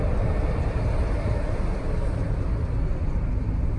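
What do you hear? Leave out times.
Steady low road and tyre rumble from a car driving at speed, heard inside the cabin.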